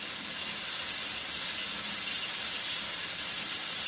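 A steady, even hiss with no change in level, like a tap left running.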